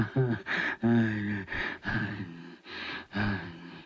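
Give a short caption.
A woman's voice recorded dry, making demonic non-verbal sounds.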